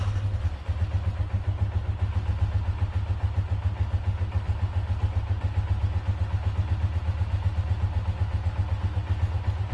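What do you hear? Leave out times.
Honda CGL 125's air-cooled single-cylinder four-stroke engine idling steadily with an even thumping beat, just after being started.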